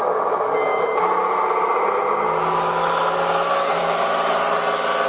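Benedini/DBC3 sound card of a Tamiya RC SU-100 tank playing a simulated tank engine running steadily while the model drives. A thin high whine joins about half a second in.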